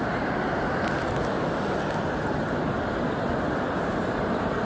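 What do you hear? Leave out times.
Steady, indistinct background hubbub of distant voices mixed with a constant hum of hall noise.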